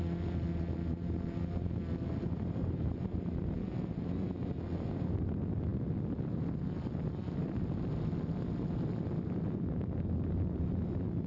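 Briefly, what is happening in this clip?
DJI Phantom 2 quadcopter's electric motors and propellers droning steadily, heard from the GoPro riding on the drone, with wind noise on the microphone.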